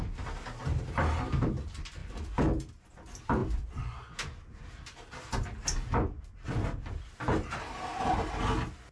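A large plastic shower ceiling liner being handled and shifted in its opening: irregular knocks, scrapes and flexing rattles throughout, with several sharp knocks.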